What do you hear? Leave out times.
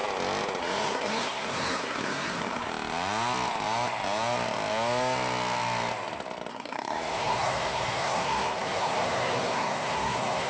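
Homelite XL two-stroke chainsaw powerhead of a Cobra chainsaw winch starting up.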